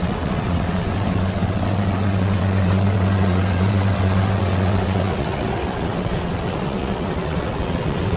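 Kubota rice combine harvester working in the field: its engine hums steadily under a dense rushing noise from the machine threshing and blowing out chopped straw. The engine tone fades somewhat into the noise about five and a half seconds in, as the harvester turns past.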